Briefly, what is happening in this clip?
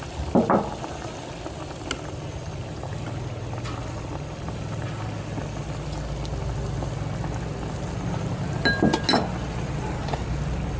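A metal utensil knocking and clinking against a large aluminium cooking pot as a whole steamed chicken is turned in it: a handful of separate sharp clinks.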